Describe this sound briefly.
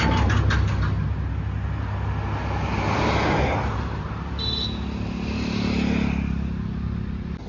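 Road traffic passing.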